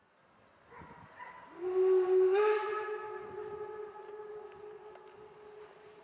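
Steam whistle of the DR class 52 steam locomotive 52 1360-8, one long blast that swells in, steps slightly up in pitch about two and a half seconds in, and then fades away.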